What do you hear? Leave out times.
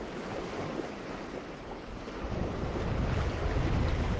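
Fast, shallow river rushing over rocks in riffles, a steady wash of water.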